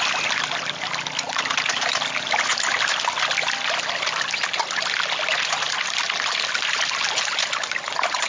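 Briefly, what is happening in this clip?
A crowd of fish thrashing in shallow water, a continuous busy patter of small splashes and slaps at the surface.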